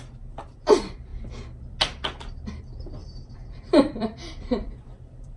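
Playing cards thrown by hand, smacking and slapping against furniture and walls in a series of sharp hits a second or two apart, mixed with a few short grunts.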